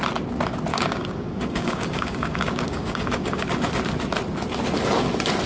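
Dry cat kibble poured from a bag into a plastic feeding bowl: a run of small pieces clattering into the bowl, with the bag crinkling.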